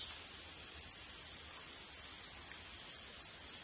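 Dense chorus of rainforest insects shrilling steadily at a high pitch, without a break.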